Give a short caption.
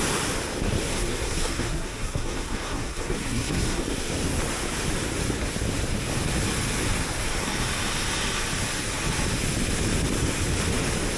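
Steady rush of wind buffeting the microphone while skiing downhill.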